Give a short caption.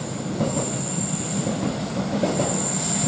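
Two-car KiHa 110 diesel railcar set passing slowly, its diesel engines rumbling louder as it comes close and fading as it moves off.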